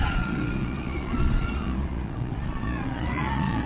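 Brushless motors of an 85 mm whoop FPV drone in flight: a faint whine that holds a steady pitch for a moment, then rises and falls with the throttle.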